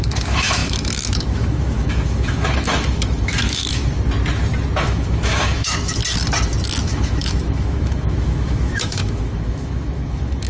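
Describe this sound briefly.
Hand tools clinking and tapping against steel exhaust-manifold studs and nuts as the manifold sections are fitted and the nuts run down with a socket and wrench: scattered sharp metallic clicks.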